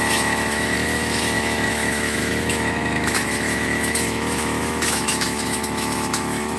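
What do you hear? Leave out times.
Backpack brush cutter's small engine running steadily at working speed, with a high whine over it. Scattered sharp ticks and cracks as the cutting head strikes dry grass and woody stems.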